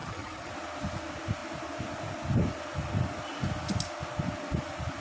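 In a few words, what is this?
fan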